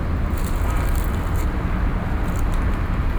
Songhu Road, Yangpu District - walking on the road
Aircraft flying through, Environmental sounds, in the Street, Suburbs, Traffic Sound, Beat sound construction site, Binaural recording, Zoom H6+ Soundman OKM II
Shanghai, China, 25 November 2013, ~12:00